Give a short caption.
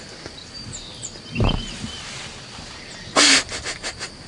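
Songbirds chirping over a steady high insect hum.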